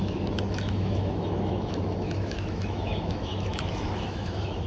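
Wind rumbling steadily on the microphone at the water's edge, with birds chirping here and there in the background.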